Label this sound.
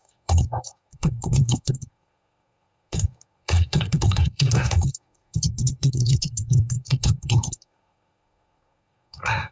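keyboard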